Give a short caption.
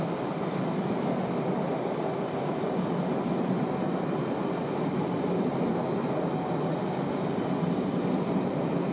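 Two Class 37 diesel locomotives.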